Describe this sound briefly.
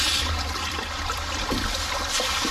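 Water rushing and hissing along a sailboat's hull under sail, over a steady low rumble.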